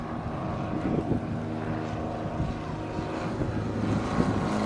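Single-engine propeller motor glider flying a low pass, its engine drone growing steadily louder as it approaches, strongest near the end.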